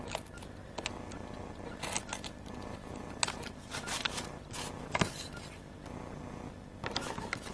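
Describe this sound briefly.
A knife blade cutting small notches out of a thin wooden fruit-crate board: irregular sharp clicks and short scrapes as chips of wood snap off.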